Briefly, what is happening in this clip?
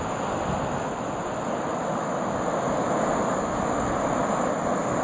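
Steady rushing of river water over rocky rapids, mixed with wind on the microphone.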